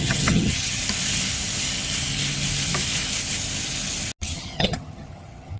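Chicken and vegetables frying in a non-stick wok: a steady sizzle, with a spatula stirring through the mix for the first second or so. The sizzle cuts off abruptly after about four seconds, followed by one soft knock.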